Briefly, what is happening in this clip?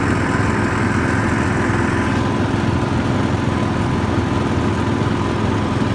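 Vintage Sears garden tractors' small engines running steadily as the tractors drive past one after another.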